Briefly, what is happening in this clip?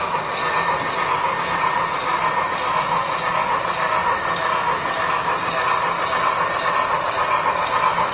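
Model freight train cars rolling steadily along the layout track, a continuous even running noise of wheels on rail.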